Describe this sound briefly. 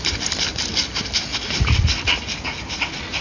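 Two Glen of Imaal Terriers digging and nosing into a hole in sandy soil: scratchy scraping of earth and panting at the hole.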